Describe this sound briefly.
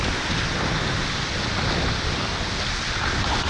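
Roar of Class V whitewater rushing around a raft, with wind buffeting the microphone.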